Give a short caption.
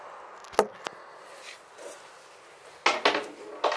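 Clattering knocks and clicks of hard objects: a single knock.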